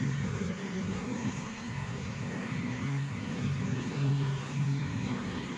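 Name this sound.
hair clippers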